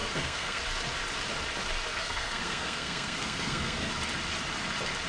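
Chicken searing in a hot frying pan, a steady sizzle.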